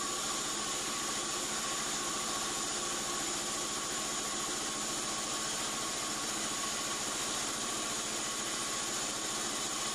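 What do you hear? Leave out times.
Large vertical band saw running steadily while its carriage feeds a slab of old acacia wood through the blade: an even mechanical drone with a steady high tone over it.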